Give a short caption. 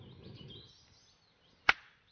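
Woodland birds chirping, a run of short notes that each slide downward.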